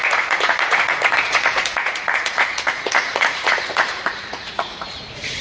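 Applause: hands clapping in quick, uneven claps that thin out and stop about five seconds in.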